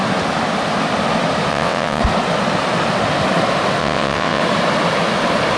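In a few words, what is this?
river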